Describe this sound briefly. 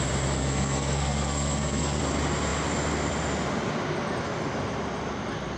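Road traffic passing close by on a downhill road, with trucks and a car.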